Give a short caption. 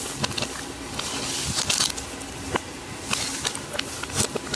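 Plastic Lego Technic pieces being handled and pressed together, with light rattling and scraping and a few sharp clicks as parts snap into place.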